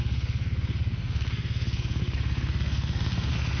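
Diesel engine of a Başak tractor running steadily with a fast, even beat.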